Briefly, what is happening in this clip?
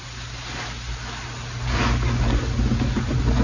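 Sponge being squeezed and dipped in a bucket of sudsy pine-cleaner water: water trickling and splashing back into the bucket.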